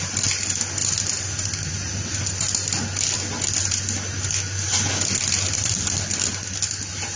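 A lead cutter's vacuum system hissing steadily as it sucks cut component-lead clippings off a circuit board. The clippings make irregular crackles and ticks as they rattle through the clear suction tube into the collection bin, over a faint low hum.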